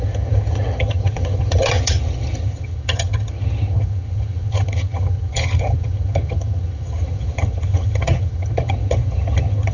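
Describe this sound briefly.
Scattered small metal clicks and clinks as the screws holding a 12 V Shurflo water pump motor's body together are undone by hand and the metal motor casing is handled and worked apart.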